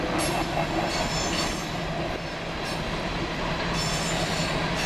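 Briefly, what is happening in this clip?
Coal hopper cars of a BNSF freight train rolling past, steel wheels squealing on the rails in several high, steady tones over a continuous rumble of the cars.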